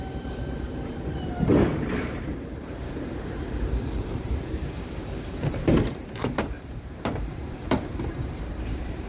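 Thumps and clicks of a Scania R truck's cab door and panels being handled: a heavy thump about one and a half seconds in, a loud sharp knock about five and a half seconds in, then a few lighter clicks, over a low steady rumble.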